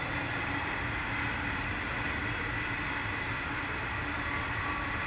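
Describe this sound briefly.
Long loaded coal train of hopper wagons rolling by on narrow-gauge track.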